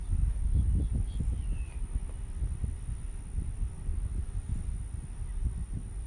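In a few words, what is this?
wind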